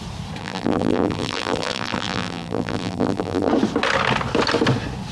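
Gear being handled and shifted about in a pickup's truck bed: scattered knocks, clicks and rustling, the sharpest knock about three and a half seconds in.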